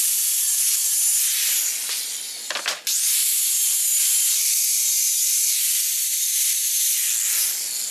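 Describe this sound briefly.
Makita angle grinder running at a steady pitch, its disc grinding steel staples flush off stacked MDF templates.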